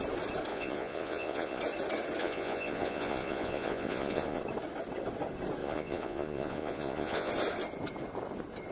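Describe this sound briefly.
Tractor-mounted hydraulic earth auger boring into dry soil.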